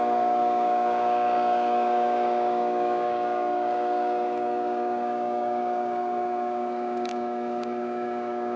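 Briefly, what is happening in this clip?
OYO TechStyler thermal film imagesetter running as it images a job, its film drive giving a steady whine of several pitches at once as the printed film feeds out.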